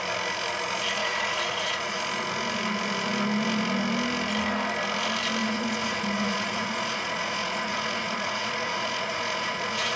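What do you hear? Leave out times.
Drill press running with a steady hum as its bit bores a hole through a metal block.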